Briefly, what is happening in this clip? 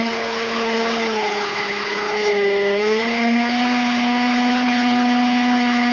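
RC model plane's electric motor and propeller, heard from the onboard camera, running with a steady high whine.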